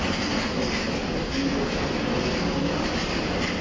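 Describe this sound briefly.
Tomorrowland Transit Authority PeopleMover car running along its track, heard from on board: a steady rumble with a rhythmic clatter.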